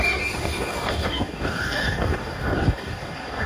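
Wind buffeting a phone microphone as a fairground ride spins, a steady low rumble. Over it a long, high-pitched held tone cuts off about a second in, followed by a few shorter high tones.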